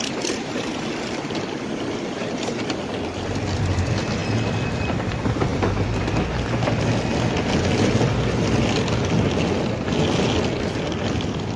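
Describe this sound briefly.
City street traffic noise, steady.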